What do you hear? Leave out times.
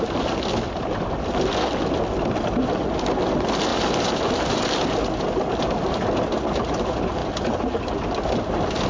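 Steady wind and rain noise from the thunderstorm around a tornado, with many sharp ticks of drops striking.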